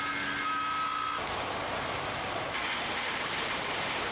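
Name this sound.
angle grinder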